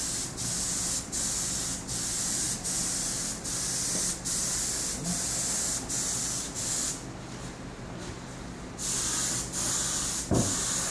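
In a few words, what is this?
spray gun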